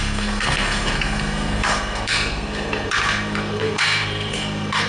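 Sharp plastic clicks and taps, about half a dozen spread out, from the battery cover of a toy RC car's remote being slid shut and handled, over a faint low steady hum.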